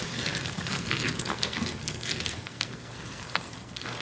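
Packed snow and ice crunching and crackling in quick irregular bits, loudest in the first half and fading toward the end.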